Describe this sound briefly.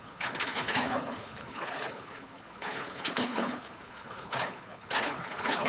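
A hydraulic excavator breaking up a brick and concrete building: repeated cracks and crashes of masonry breaking away and rubble falling onto the pile, with the machine running underneath.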